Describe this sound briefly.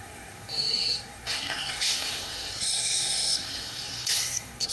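Signal R2 model-rocket flight computer booting up, its buzzer sounding startup beeps.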